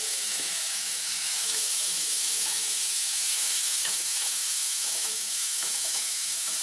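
Chopped onions sizzling as they fry in hot butter and oil in a steel kadai, with a wooden spatula stirring and scraping, tapping the pan now and then.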